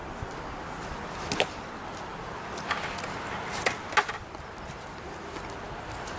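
A few sharp smacks of a softball into a catcher's mitt, the loudest about halfway through, over a steady low rumble of outdoor background noise.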